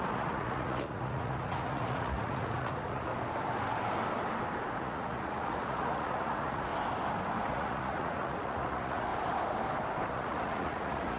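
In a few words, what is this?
traffic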